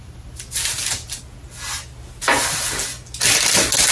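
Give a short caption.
Squeeze-handle cookie scoop working through peanut butter cookie dough and releasing it onto parchment paper: several short, faint scraping and rustling noises.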